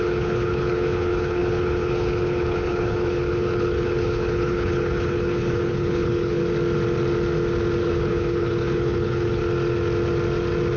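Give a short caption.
Race jet boat's engine running hard at a steady, unchanging pitch, heard loud from the open cockpit over a steady rush of noise.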